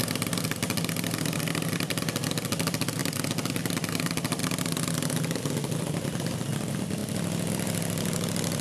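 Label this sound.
motorcycle engine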